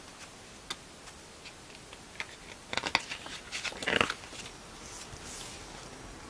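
Paper handling as a photo book's pages are turned: faint scattered clicks and rustles, with a brief swish of a page turning just after four seconds in, the loudest sound.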